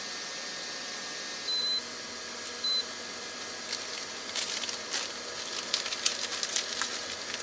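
Portable induction cooktop beeping twice as it is switched on and its power set, followed by a scatter of light clicks and ticks, over a steady hiss.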